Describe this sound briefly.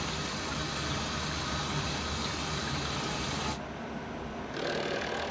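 Water running steadily in a commercial kitchen, over the low hum of kitchen machinery.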